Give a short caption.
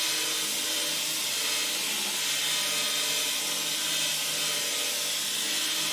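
Belt grinder running with a steel knife blade held against the abrasive belt to grind the edge bevel: a steady grinding hiss.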